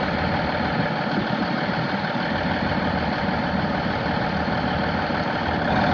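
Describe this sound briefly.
The 1999 Volvo ACL truck's Cummins N14 Plus 14-litre six-cylinder diesel running, its engine speed rising a few times.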